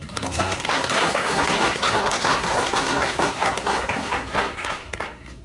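Audience applauding, a dense patter of many hands clapping that dies away after about five seconds.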